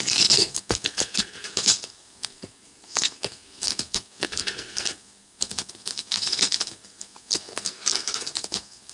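A cat chewing and clawing at a crumpled sheet of paper: faint, irregular crinkling and tearing with many sharp ticks.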